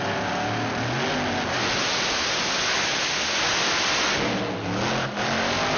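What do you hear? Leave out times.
Supercharged 1955 Chevrolet doorslammer drag car at full throttle.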